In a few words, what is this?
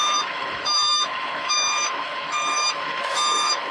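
reversing alarm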